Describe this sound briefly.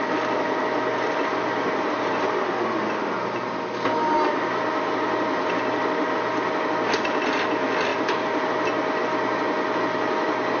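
20-inch Lodge & Shipley engine lathe running under power, a steady whine of several tones over a dense mechanical rattle.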